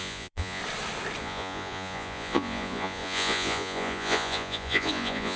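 Pieces of goose meat tipped into a large wok of steaming water, then a wooden paddle stirring the pot, the liquid sloshing with scattered knocks and clicks.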